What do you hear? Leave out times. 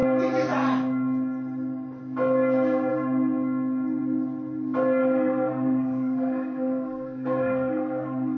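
A deep bell tolling slowly.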